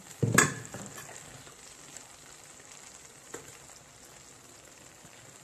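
A metal spoon clunks once against the steel pan about half a second in, with a small click later. Under it the hot sauce and gravy give a faint, steady sizzling hiss.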